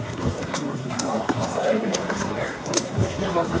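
Casino chips clicking as the dealer sets payout chips onto the bets: a string of separate sharp clicks over faint background chatter.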